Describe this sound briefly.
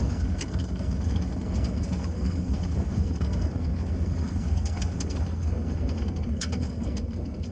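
Vehicle engine and road noise heard from inside the cabin while driving.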